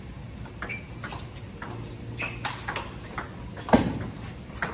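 Table tennis rally: the celluloid-type ball clicking off the paddles and bouncing on the table in quick, uneven succession, with the loudest click about four seconds in.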